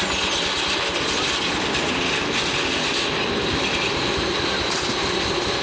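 Belt-driven antique sawmill running: a steady mechanical clatter and rapid low chugging from the drive, with a steady hum over it.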